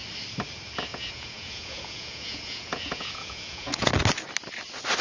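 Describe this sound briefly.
Crickets chirping in a steady, pulsing night chorus.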